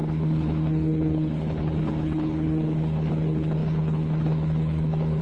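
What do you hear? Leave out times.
Outboard motor of a flats skiff running steadily at cruising speed.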